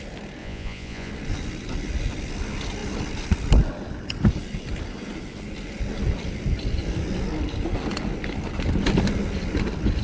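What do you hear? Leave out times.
Mountain bike being ridden over singletrack: irregular rattling, clicking and knocking from the bike, with steady tyre-on-dirt rumble.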